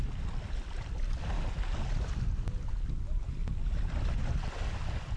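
Wind buffeting the microphone in a steady low rumble, with the sea washing in the background.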